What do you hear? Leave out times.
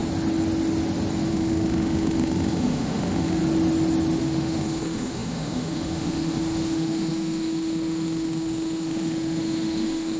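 Machinery of an automatic spray-painting line running steadily: a continuous hum with one strong steady tone and a faint high whine, the tone wavering briefly a few times.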